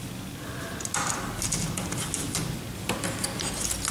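Light, irregular clicks and taps of plastic and metal as the lower fuser roller, with its gear and bushings, is fitted into an HP LaserJet P1102 fuser frame. The clicks start about half a second in, with the sharpest at the start of the run and near the end.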